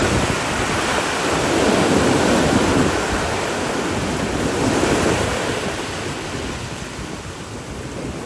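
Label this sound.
ocean waves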